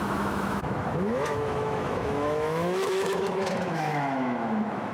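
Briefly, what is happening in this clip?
Tuned BMW M4 Competition's twin-turbo straight-six, on upgraded turbos with a catless downpipe, pulling hard several times with the revs climbing and dropping at each gearchange, with steady cruising between the pulls.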